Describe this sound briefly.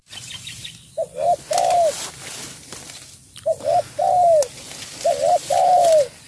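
Spotted dove cooing.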